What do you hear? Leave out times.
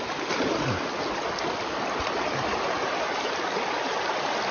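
Fast-flowing mountain stream rushing steadily, an even, unbroken water noise.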